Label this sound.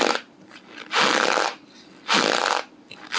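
cornstarch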